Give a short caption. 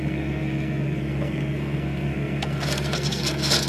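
Skid loader engine running steadily, with a whine that comes and goes as the hydraulic loader arms and pallet forks are worked.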